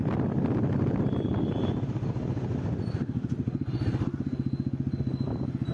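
Royal Enfield Classic 350's single-cylinder engine and exhaust running with a steady, even beat as the bike rides along.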